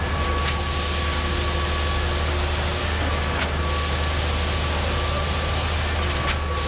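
Concrete boom pump truck running steadily while pumping a concrete pour: a deep, even engine hum, with a short knock about every three seconds.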